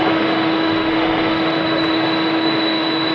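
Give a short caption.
Jet airliner engines running.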